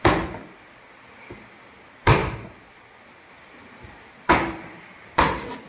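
Four sharp thumps as the flat of a kitchen knife is slapped down onto garlic cloves on a plastic cutting board, crushing them, the strikes spaced a second or two apart.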